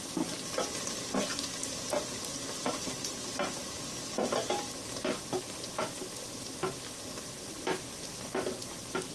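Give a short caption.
Chopped onions and tomatoes sizzling in hot oil in a non-stick pot, with a wooden spoon stirring and knocking against the pan in many short clicks.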